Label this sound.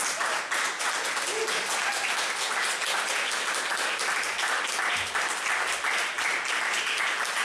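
applause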